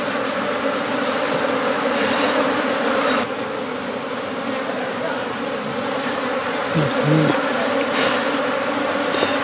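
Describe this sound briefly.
Steady buzzing hum of a colony of native Indian honey bees, stirred up as their nest is cut open and the comb taken out.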